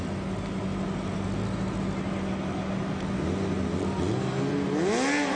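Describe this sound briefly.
Motorcycle engine revving loudly in quick repeated throttle blips.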